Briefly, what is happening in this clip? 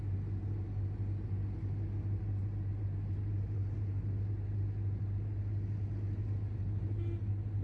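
Steady engine and road rumble inside a moving taxi, with a constant low drone. A brief high-pitched beep sounds late on.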